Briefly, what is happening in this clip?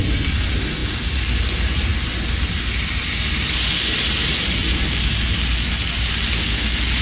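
Raw bacon strips sizzling as they are laid on the preheated non-stick plate of a Chefman electric griddle.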